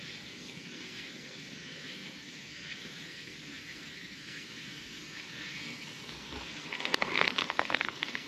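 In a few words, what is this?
ambience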